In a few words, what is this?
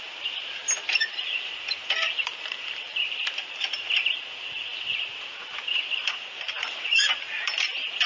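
cordless drill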